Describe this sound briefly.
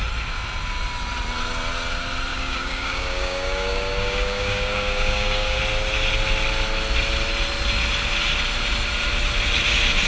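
Peugeot 103 moped's 50cc two-stroke single-cylinder engine under way, with heavy wind rumble on the microphone.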